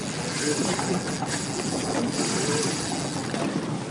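Fishing reel buzzing in a high-pitched ratchet for two long stretches, with a short break near the middle, as a hooked redfish pulls on the bent rod.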